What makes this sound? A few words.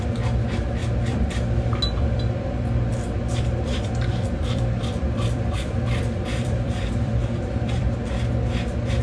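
razor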